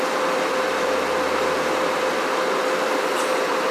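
Steady cabin noise of a jet airliner in flight: an even rush of engine and airflow noise with a constant mid-pitched hum running through it.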